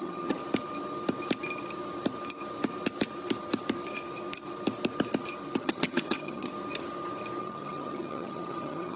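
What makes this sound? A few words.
metal knocking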